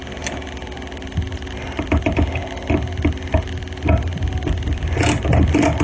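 Light clicks and knocks of a screw being driven by hand with a screwdriver into a corrugated plastic board, with one sharper knock about halfway through and a cluster of clicks near the end.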